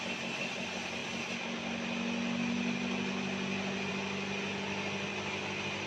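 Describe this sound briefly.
Band sawmill running steadily as its blade saws through a sengon (albasia) log, a continuous machine drone mixed with the hiss of the cut.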